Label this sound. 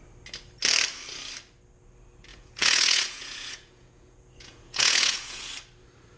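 impact driver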